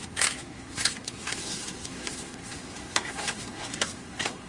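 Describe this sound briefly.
Small metal trinkets and paper scraps clinking, clattering and rustling in a metal tin as a hand rummages through them.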